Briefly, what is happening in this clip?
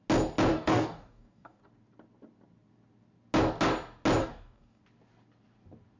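Hammer blows on a steel punch held against a Kwikset deadbolt's brass lock cylinder: two quick sets of three hard metallic strikes.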